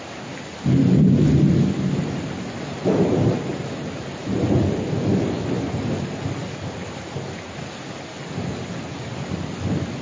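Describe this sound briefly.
Heavy rain falling steadily, with two peals of thunder.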